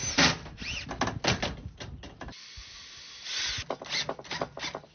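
Cordless drill-driver run in several short bursts, its whine rising and falling each time, among knocks and rattles from the metal door panel as scrap pieces are fitted to its bottom edge.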